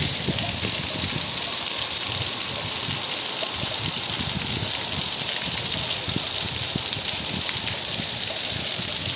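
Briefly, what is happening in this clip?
Heavy rain falling, a steady hiss of water.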